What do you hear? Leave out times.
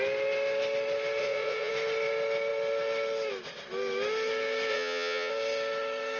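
Coal-fired K-36 2-8-2 narrow gauge steam locomotive passing with a steady, loud exhaust chuff as its freight cars clatter over the rail joints.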